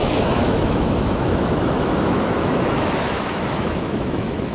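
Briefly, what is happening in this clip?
Ocean surf washing up and around the feet in the shore break, with wind buffeting the microphone.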